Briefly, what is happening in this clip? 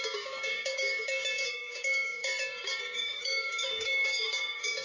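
Cowbells on a herd of grazing cows, many bells clanking and jingling irregularly at several different pitches.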